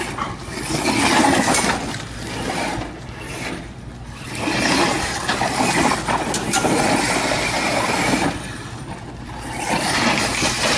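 Redcat Volcano brushless RC truck with a 4000 kV motor driven hard over loose gravel and dirt, its tyres spraying stones in three long surges. Sharp clicks stand out about one and six seconds in.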